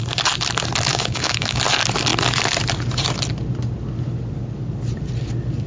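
Foil trading-card pack wrapper being torn open and crinkled by hand, a dense crackling that stops about three seconds in. After that come only a few faint rustles of cards being handled.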